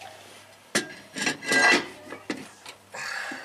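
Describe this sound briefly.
Rear brake drum on a 2014 Jeep Patriot being slid over the brake shoes onto the hub: metal rubbing, scraping and light clinks.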